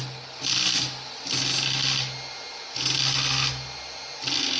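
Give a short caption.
Anet E16 3D printer running a print: its stepper motors whine as the head and bed move, over a steady hiss.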